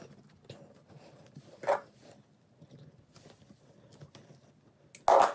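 Small rustles and scrapes of copper electrical wires being handled and twisted together into a pigtail, with a louder scrape about one and a half seconds in and two sharp clicks close together near the end, the loudest sounds.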